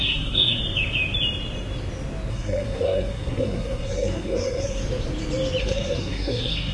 R4 00319-3 FR DawnChorus
Spring dawn chorus in Nice city (3rd file).
I made this recording during a warm spring morning at about 6:45AM (just after sunrise), from the 4th floor of a building located in Nice (South-East of France).
One can hear birds chirping, doves warbling and flying, some cars passing by slowly from time to time, and a happy dog at 4’21’’.
Recorded in April 2022 with a Centrance MixerFace R4R and Rode NT5 MP + NT45O capsules in AB position (about 30cm).
Fade in/out applied in Audacity.
barking, birdsong, blackbird, cars, chirping, great-tit, spring, town, tweet